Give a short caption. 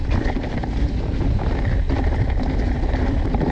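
Mountain bike rolling downhill on a leaf-covered dirt trail.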